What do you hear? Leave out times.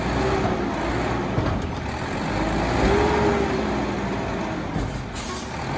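Mack LEU garbage truck's engine running and revving hard again and again, its pitch climbing and falling, while the McNeilus side-loader's lifting arm dumps carts. A few sudden louder noises cut in along the way.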